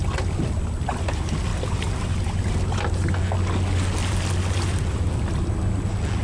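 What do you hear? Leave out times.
A boat's engine running with a steady low hum, with wind on the microphone and scattered light clicks and knocks.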